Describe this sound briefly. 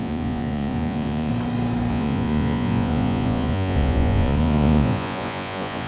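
Outdoor air-conditioner condensing unit running close by: a steady electrical hum from the compressor.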